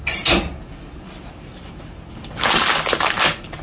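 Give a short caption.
Kitchen utensils and packaging being handled on a countertop and cutting board.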